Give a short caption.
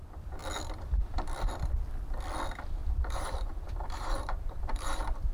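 Hand ratchet wrench turning a bolt into a wooden post.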